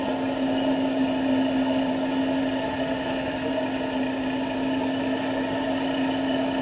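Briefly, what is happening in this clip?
Steady underwater hum picked up through a seabed camera's housing: one constant low tone with fainter steady tones above it over a noise haze.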